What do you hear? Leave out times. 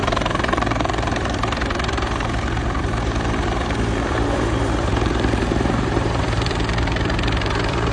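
Two-bladed helicopter hovering low overhead, its rotor and turbine engine running with a loud, steady drone.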